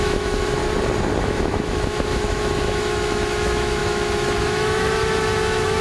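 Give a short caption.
ZMR250 racing quadcopter's brushless motors and propellers whining steadily in flight, the pitch wavering as the throttle changes, with several spells of rushing air noise on the onboard camera's microphone.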